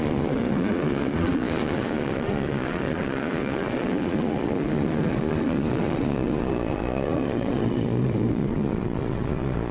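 A locomotive-hauled train of heritage passenger carriages passing close by, with a steady rumble and clatter of wheels on rail. A low hum comes in about six and a half seconds in as the diesel locomotive goes by.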